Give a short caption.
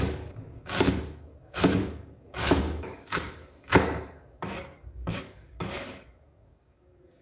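Cleaver-style kitchen knife chopping an onion on a wooden chopping board.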